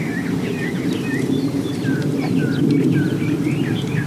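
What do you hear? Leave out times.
Small birds chirping and trilling again and again over a steady low rumble of noise.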